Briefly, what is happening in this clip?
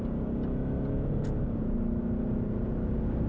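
Cabin noise of a Jaguar XF's 2.2-litre four-cylinder turbodiesel at high motorway speed: a steady engine drone under heavy wind and road roar. The engine pitch climbs a few times and otherwise holds level.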